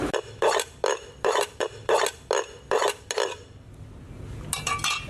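Steel cleaver chopping on a round wooden chopping block: about ten sharp strikes at a steady pace of two or three a second, then a pause and a few lighter knocks near the end.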